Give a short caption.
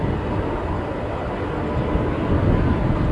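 Airbus A320neo with CFM LEAP-1A turbofan engines on its takeoff roll: a steady jet rumble with a thin whine.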